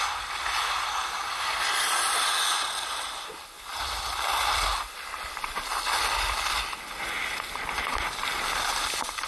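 Skis sliding and scraping over piste snow, a hiss that swells and fades with each turn, over a low rumble of wind on the microphone. Several sharp clicks come near the end, one much louder than the rest.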